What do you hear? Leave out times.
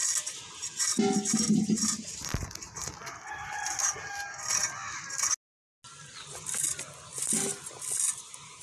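Fish scales being scraped off against a boti blade: rapid, irregular scratchy strokes.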